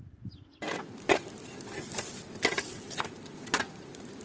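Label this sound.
horse grazing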